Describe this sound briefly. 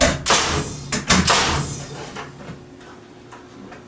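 Pneumatic framing nailer driving nails overhead into a 2x4 frame against the floor joists. Each shot is a sharp bang with a short hiss of air after it, and the shots come in several clusters.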